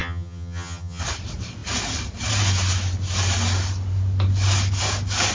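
Foam sponge roller rolled back and forth through wet chalk-mineral paint on a flat wooden table top: faint, soft swishing strokes, about two or three a second, with a small click near the start.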